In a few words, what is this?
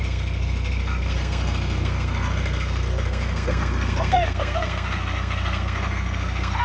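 motor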